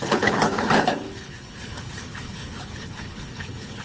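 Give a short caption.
Penne and cream cooking in a pan on a gas burner over a steady background hum. There are two louder bursts of pan and tossing noise.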